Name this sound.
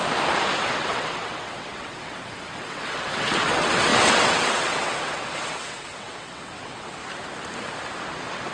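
ocean waves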